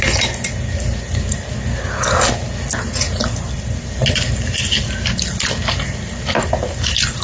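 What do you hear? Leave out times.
A person quietly eating steamed mussels, with chewing and scattered light clicks of mussel shells, chopsticks and a wooden spoon against a ceramic bowl.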